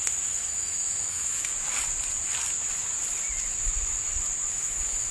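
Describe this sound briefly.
Steady high-pitched insect chorus, an unbroken drone.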